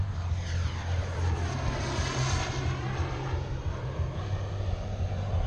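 Elite Aerosports Havoc radio-controlled model airplane making a fly-by: its engine sound swells to a peak about two seconds in, then fades as it passes and moves away.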